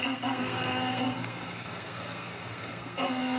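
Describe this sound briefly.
A Dormer 1-inch, five-insert high-feed mill cutting dry across hot-rolled A36 steel in a horizontal CNC machining centre, skimming off mill scale. It makes a steady, pitched, ringing drone over a low machine hum.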